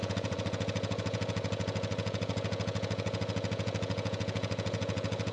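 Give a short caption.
ARB air compressor running steadily with a fast, even pulsing chatter, inflating a punctured tyre so the leak can be found.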